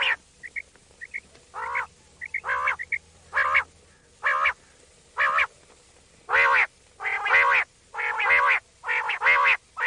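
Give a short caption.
A quail calling over and over with short, nasal-sounding notes, often given in quick runs of two to four: the 'wong wong' call.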